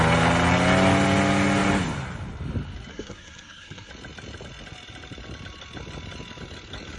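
Vittorazi Moster 185 single-cylinder two-stroke paramotor engine run up at high throttle, its pitch creeping up, then throttled back about one and a half seconds in and running much quieter at low revs.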